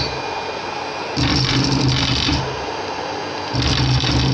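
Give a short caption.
Anet E16 3D printer's stepper motors buzzing and whining through repeated moves of the print head and bed.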